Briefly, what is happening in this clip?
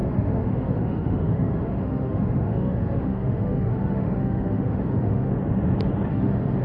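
Steady engine and tyre rumble heard from inside a moving car.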